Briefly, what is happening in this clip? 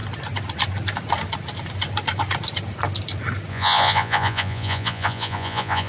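Close-miked chewing of spicy tteokbokki, a quick run of small wet mouth clicks and smacks over a faint low hum.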